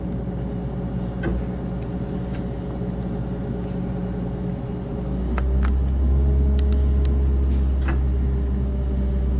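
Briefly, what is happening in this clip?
Inside a regional train running into its terminus station: a steady engine and running hum with a few sharp clicks from the wheels over rail joints.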